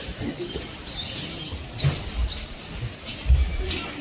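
Small birds chirping: several short, high chirps in quick succession in the first two seconds and a few more after, over low thumps on the microphone, the loudest about three and a half seconds in.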